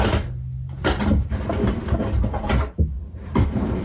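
A few scattered knocks, clicks and rattles of hands and tools working on a sink's plumbing, with a low background rumble.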